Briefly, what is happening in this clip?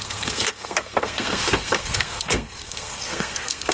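Inside a car's cabin: low engine and road rumble under many clicks, knocks and rattles from handling in the cabin.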